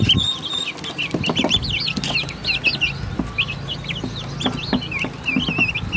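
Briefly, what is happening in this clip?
Pekin ducklings peeping constantly, a dense chatter of short, high-pitched peeps from many chicks at once, with light tapping of bills at a feed dish.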